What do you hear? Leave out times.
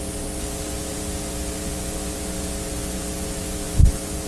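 Steady electrical hum with a faint hiss from playback of blank videotape.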